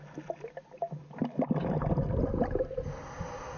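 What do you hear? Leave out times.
A diver's breathing heard underwater.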